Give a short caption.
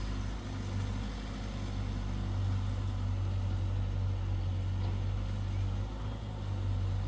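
An engine running with a steady low hum that barely changes throughout.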